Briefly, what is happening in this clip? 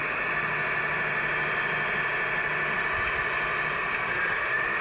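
1/14 scale Tamiya RC semi trucks running, a steady mechanical whine from the electric motor and gearbox, with faint glides up and down in pitch as the throttle changes.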